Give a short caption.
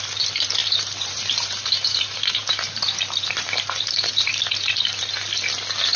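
Sliced shallots, garlic and chilli sizzling in hot oil in a wok, stirred with a spatula that scrapes and clicks against the pan.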